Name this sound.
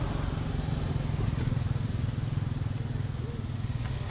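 rumble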